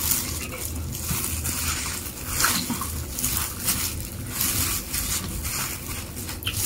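Irregular crinkling and rustling of a disposable plastic glove and the paper wrapping as fried chicken is pulled apart by hand.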